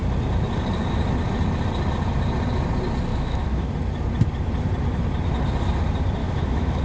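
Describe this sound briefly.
Semi-truck's diesel engine running steadily, a low rumble heard inside the cab.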